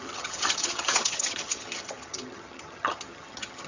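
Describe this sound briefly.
Clear plastic bag crinkling and crackling as it is handled and opened, a run of small irregular clicks and rustles.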